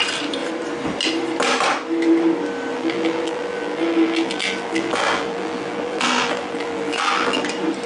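Plastic housing of a Wi-Fi smart outlet being pried and pulled apart by hand, giving a series of sharp plastic clicks and knocks, four of them louder than the rest.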